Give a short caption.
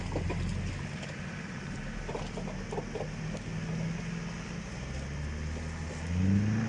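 Off-road 4x4 engine revving up and down in several swells while driving through deep forest puddles, with surges of water splashing.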